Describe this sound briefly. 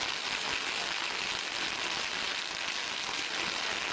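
A long string of Chinese firecrackers going off in a dense, continuous crackle of bangs that holds steady without a break.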